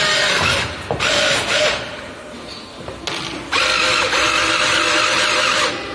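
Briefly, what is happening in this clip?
Servo motors of a small remote-controlled boxing robot whirring in four bursts as it swings its punching arm.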